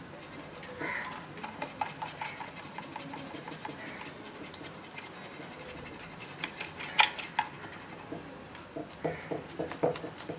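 Quick, rough scraping and rubbing strokes over a catfish's skin as its slimy grey-white coating is cleaned off. The strokes start about one and a half seconds in, come many times a second, and give way to a few scattered knocks near the end.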